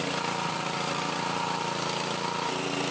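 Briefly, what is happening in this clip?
Motorcycle engine running steadily while driving a small flour mill that grinds roasted split chickpeas into sattu.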